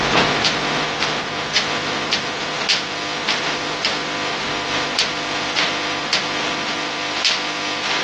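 Light, sharp ticks, roughly two a second with some beats missing, over faint steady tones.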